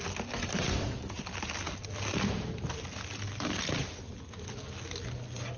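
Clear plastic wrapping film crinkling and crackling as it is pulled and peeled away by hand, with four sharper, louder crackles about a second and a half apart, then quieter for the last couple of seconds.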